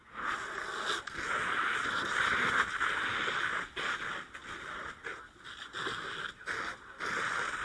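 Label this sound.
fire hose nozzle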